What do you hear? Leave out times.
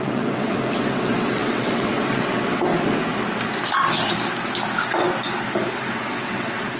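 Hard turban shells knocking and clacking against a steel counter and cutting board as they are picked up and handled.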